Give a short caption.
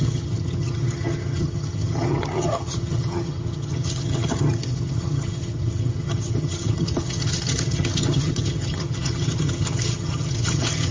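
Maltipoo puppies playing, with faint scuffling over a steady low hum.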